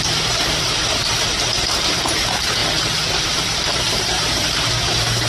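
A few faint clicks and handling noises from a plastic tube being worked by hand at its end, over a steady low hum.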